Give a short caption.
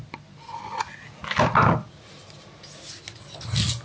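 Close rubbing and scraping with a few clicks.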